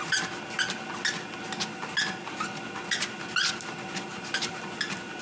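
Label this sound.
treadmill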